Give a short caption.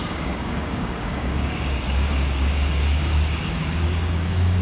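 Steady city road traffic.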